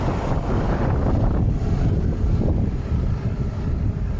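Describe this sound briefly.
Wind buffeting the microphone over the steady running of a Mercedes-Benz Arocs 2648 tipper truck's straight-six diesel engine, with gusts swelling and easing.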